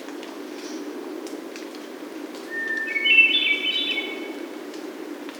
Mikisew Provincial Park, Canada - Hermit thrushes
Hermit thrushes calling in the woods, at the end of a beaver pond. Telinga stereo parabolic mic with Tascam DR-680mkII recorder. EQ and levels post-processing.